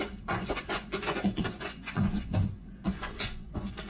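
Tarot cards being shuffled and handled: a run of quick papery riffles and clicks, with two dull thumps a little after two seconds in.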